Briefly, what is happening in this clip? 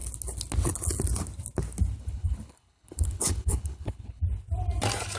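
Stiff clear plastic clamshell packaging being bent and prised open by hand, crinkling and crackling with many irregular sharp clicks; the packaging is very hard to open.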